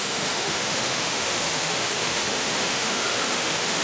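Small waterfall pouring into a pool: steady rushing water that grows a little louder in the first second.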